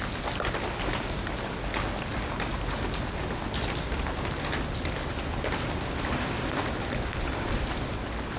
Mont-Saint-Guibert, Belgique - Very bad weather
A very bad weather in an abandoned factory. Microphones are hidden in a mountain of dusts and it's raining raining raining...